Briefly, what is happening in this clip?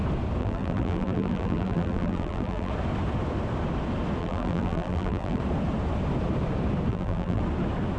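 25 hp Mercury outboard driving a 14 ft aluminium jon boat on plane, a steady engine drone mixed with wind on the microphone and water rushing under the hull.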